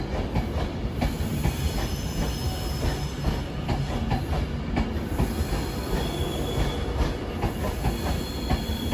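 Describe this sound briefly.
Class 390 Pendolino electric train running slowly along the platform: a steady low rumble with wheels clicking over the rails, and short high-pitched wheel squeals coming and going several times.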